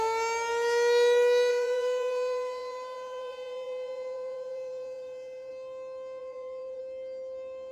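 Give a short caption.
American Signal Corporation T-128 rotating outdoor warning siren sounding a test. It holds a steady tone.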